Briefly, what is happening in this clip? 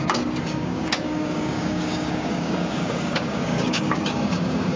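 New Holland Kobelco E80B midi excavator's diesel engine and hydraulics running steadily under digging load.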